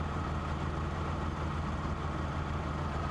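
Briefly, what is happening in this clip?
Airport ground-support vehicle's engine running steadily.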